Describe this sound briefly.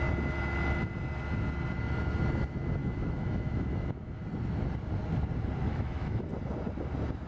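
Fire truck's snorkel aerial at work.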